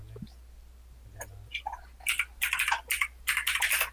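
Rapid typing on a computer keyboard, about six or seven keystrokes a second, starting about two seconds in.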